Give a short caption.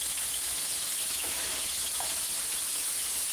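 Green chillies and chopped tomatoes frying in hot oil in a nonstick pan, a steady sizzle.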